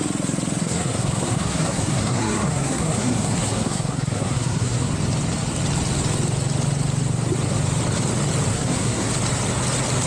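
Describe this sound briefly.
Small motorcycle engine running steadily at idle with a low, even hum. A wash of noise from running water sits under it.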